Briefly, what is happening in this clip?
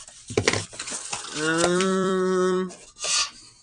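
Cardboard trading-card boxes being handled and slid on a table.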